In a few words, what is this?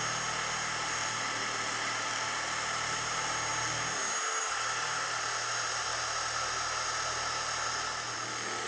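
car polisher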